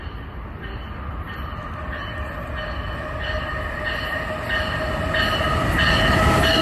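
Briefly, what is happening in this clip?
Amtrak passenger train passing close alongside the platform. A steady whine of several tones rises over a growing rumble as it comes in.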